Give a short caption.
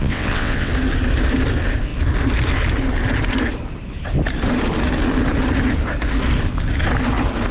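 Mountain bike rolling fast down a dirt and gravel trail: tyre noise and rattling over the bumps, under heavy wind rushing over the camera microphone, with a few brief dips.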